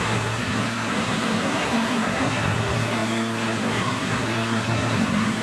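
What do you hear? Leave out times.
New York City Subway R160 train slowing to a stop beside the platform: a steady rumble and hiss of the cars, with faint motor tones over it.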